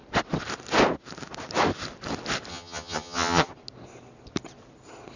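Sounds of a pit bull puppy with hiccups, right at the microphone: a quick, irregular run of short noisy puffs and clicks for about four seconds, then a single click about four and a half seconds in.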